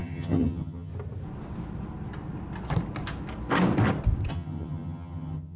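A door being opened: several sharp latch and handle clicks, then a louder knock-and-swing cluster about two thirds of the way in, over low room noise.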